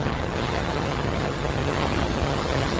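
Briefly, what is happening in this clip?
Ocean surf breaking and washing in.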